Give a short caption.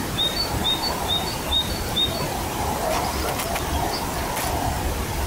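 A woodland bird calling.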